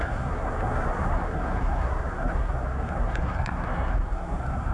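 Wind buffeting the microphone: a steady rumbling hiss, heaviest in the low end, with a few faint ticks.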